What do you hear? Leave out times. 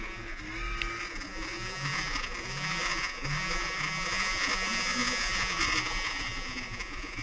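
Vintage snowmobile's two-stroke engine running under the rider at speed.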